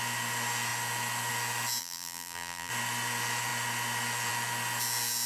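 Dremel belt-and-disc sander running with a steady motor hum. Twice, about two seconds in and again near the end, a small wooden piece is pressed against the spinning sanding disc, adding a short hissing rasp as a little wood is taken off to square it.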